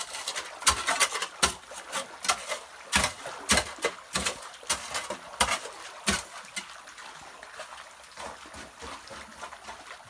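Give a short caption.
Shallow muddy stream water trickling and sloshing as hands rake and scoop gravel from the streambed.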